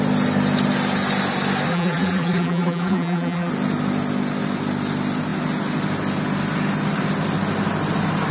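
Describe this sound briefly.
Diesel tractor engine running steadily under load, driving a PTO-powered paddy straw chopper through rice stubble; the chopper's cutting rotor and the shredded straw add a broad whirring noise over the engine.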